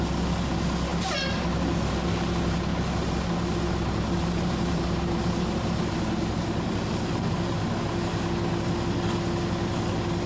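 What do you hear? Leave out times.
Mack LE rear-loader garbage truck's engine idling steadily.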